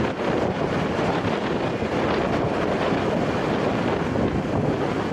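Airbus A320-family airliner's twin jet engines at takeoff power during the takeoff roll, a steady rushing noise heard from behind the aircraft, with wind buffeting the microphone.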